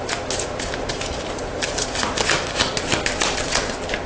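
Tarot cards being shuffled by hand: a quiet run of irregular, short card flicks and slaps, sparse at first and busier from about halfway through.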